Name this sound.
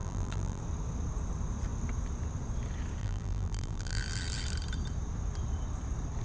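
reel drag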